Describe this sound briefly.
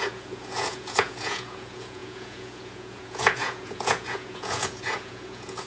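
Kitchen knife cutting a peeled sweet onion on a plastic cutting board.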